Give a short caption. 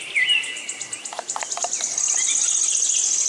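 Small birds chirping and twittering.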